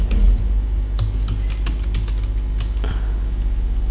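Computer keyboard being typed on, a quick run of about a dozen key clicks over the first three seconds, above a low steady hum.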